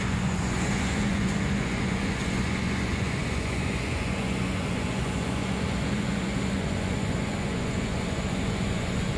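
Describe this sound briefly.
Rotary snowplow running steadily under load as it blows snow into a dump truck: a continuous diesel drone with a steady low hum and the rush of the blower.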